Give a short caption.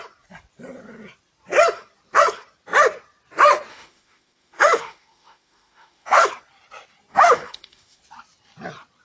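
A dog barking at a chicken in short, irregular groups of barks with pauses between.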